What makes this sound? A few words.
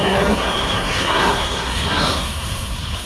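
cutting torch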